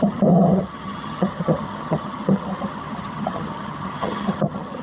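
Phillips screw being turned by hand with a screwdriver into a threaded hole in a steel clamp, giving irregular small clicks and taps of tool and metal, with a sharper click near the end.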